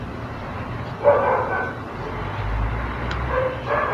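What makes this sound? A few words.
dog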